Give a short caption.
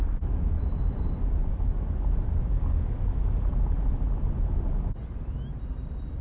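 Low rumble of wind and road noise from a moving car.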